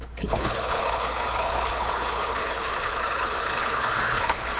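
Old South Bend flat-belt-driven lathe switched on at its drum switch: about half a second in the motor, flat belt and spindle come up to speed and settle into a steady mechanical run, the belt's laced joint ticking as it comes around. A single sharp knock about four and a half seconds in.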